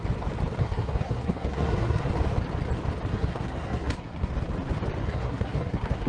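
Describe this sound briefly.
Small single-cylinder vintage stationary engines running steadily, one belt-driving a water pump.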